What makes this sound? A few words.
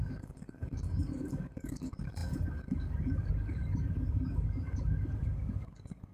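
vehicle engine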